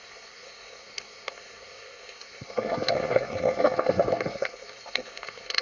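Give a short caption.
Muffled water sloshing and gurgling against a camera held underwater, with many scattered small clicks.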